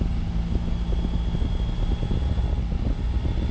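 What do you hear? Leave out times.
A 1982 Yamaha XJ750 Seca's air-cooled inline-four engine running steadily while the motorcycle rides along at road speed.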